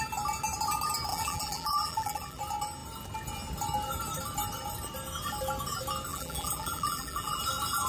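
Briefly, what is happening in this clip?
Neck bells on a flock of goats ringing continuously as the animals move and jostle together, with a few short bleats.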